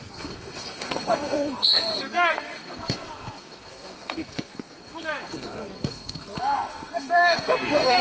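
Footballers shouting to one another on an outdoor pitch, with a few sharp thuds of the ball being kicked.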